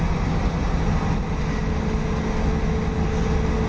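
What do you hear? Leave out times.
Local train running along the line, heard from the front of the leading car: a steady rumble of wheels on rail with a low, steady hum from the train underneath it.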